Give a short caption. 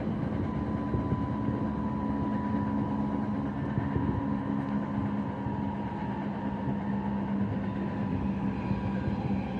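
Tokyo Metro 07 series electric train running at speed, heard from inside the car.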